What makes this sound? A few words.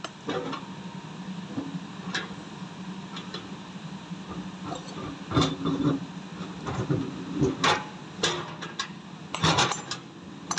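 rocks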